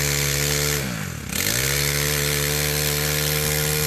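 Makita MEM2650UHT four-stroke brush cutter engine revved to a high steady speed. About a second in the throttle is let off and the pitch falls briefly toward idle, then it is revved back up and held.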